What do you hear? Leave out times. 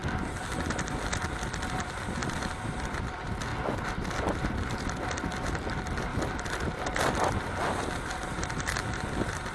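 Road bicycle riding fast, around 43 km/h.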